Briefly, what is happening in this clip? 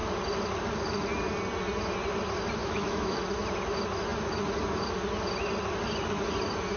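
Steady insect-like buzzing, with a quick, even ticking high above it.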